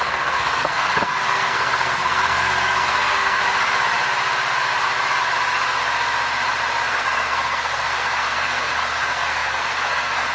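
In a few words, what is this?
motorcycle engine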